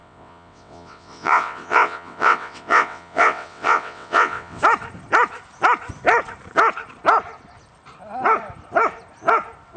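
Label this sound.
dog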